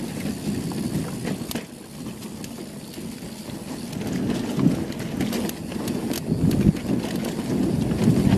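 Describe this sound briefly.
Polygon Siskiu T7 full-suspension mountain bike descending a rough dirt trail: tyres rolling over soil and roots, with frequent sharp knocks and rattles from the bike over bumps.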